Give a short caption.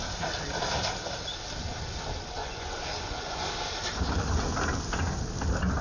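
Low, steady rumble of heavy diesel earth-moving machinery (a dump truck and wheel loader) working.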